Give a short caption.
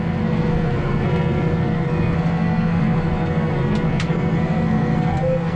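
John Deere 8320R tractor's six-cylinder diesel running steadily under load as it pulls a disk harrow through dry soil.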